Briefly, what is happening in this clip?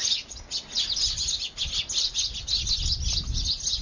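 A flock of Eurasian tree sparrows, many of them fledglings, chirping rapidly and almost without pause, with a few short lulls.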